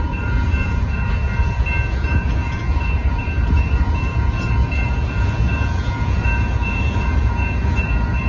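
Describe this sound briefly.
Freight cars of a manifest train rolling through a grade crossing: a steady low rumble of steel wheels on rail. Over it the crossing signal bells ring continuously.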